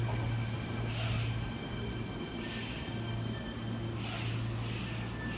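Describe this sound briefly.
Kintetsu 9820-series electric train slowing into a station. Its Hitachi IGBT VVVF inverter gives a steady high whine over a low hum.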